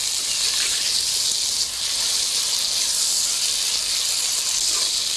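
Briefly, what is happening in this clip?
Sliced onions frying in hot oil in a clay pot: a steady sizzle, with the onions stirred through a few times.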